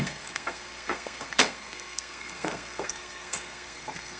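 Scattered light clicks and taps of handling, about eight in all, the loudest just after the start and about one and a half seconds in.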